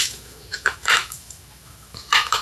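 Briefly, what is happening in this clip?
Biting and crunching hard, dry chunks of Alenka edible clay, chewed close to the microphone.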